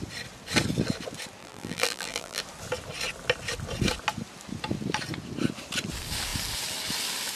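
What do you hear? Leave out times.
A large knife shaving and scraping a strip of bamboo in quick, irregular strokes with sharp clicks.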